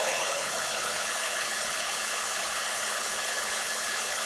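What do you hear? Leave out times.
Handheld hair dryer blowing steadily.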